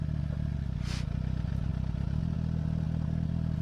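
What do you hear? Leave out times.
Sport motorcycle engine running at low revs while the bike rolls slowly on gravel.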